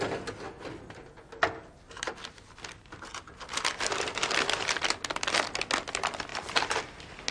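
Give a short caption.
Newspaper rustling and crumpling as the paper lining a parrot cage's floor is pulled out and handled.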